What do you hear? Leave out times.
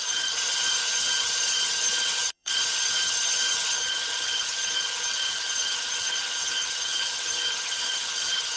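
DeWalt 611 compact router running at high speed on a CNC machine, a steady whine mixed with the noise of a small end mill cutting aluminium plate.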